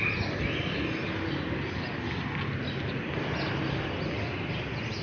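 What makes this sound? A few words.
outdoor ambience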